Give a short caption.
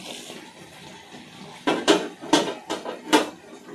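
Metal pan and cooking utensil clanking together on a gas stove.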